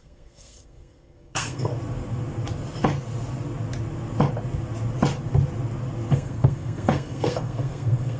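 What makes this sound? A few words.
fan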